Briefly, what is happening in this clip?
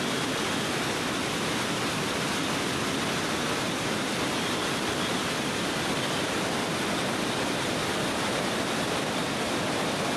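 Mountain stream rushing over boulders in white-water cascades: a steady, unbroken rush of water.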